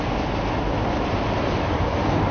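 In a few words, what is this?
subway train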